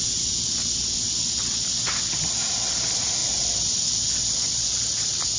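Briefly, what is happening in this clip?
Steady high-pitched chorus of insects.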